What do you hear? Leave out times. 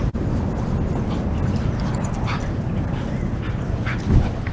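Dogs meeting through a chain-link fence: short yips and whimpers over a steady rumble of wind and body movement on a camera worn on a dog's back.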